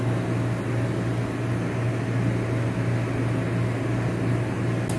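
Steady low hum of an electric motor running, with a faint higher steady tone over it. A brief handling noise comes just before the end.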